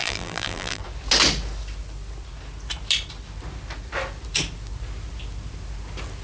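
An office door being opened and shut as someone comes in: a few separate knocks and clicks, the loudest about a second in, over a low steady room hum.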